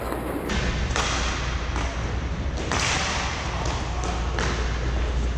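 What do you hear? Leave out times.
Inline roller hockey game sounds: scattered knocks and clacks of sticks, puck and goalie pads in play, with players' voices calling out across the rink.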